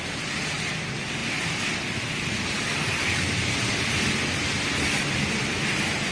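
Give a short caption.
Dog-kibble extrusion line machinery running: a steady, even mechanical noise with a hiss like pellets pouring, and a faint steady hum underneath.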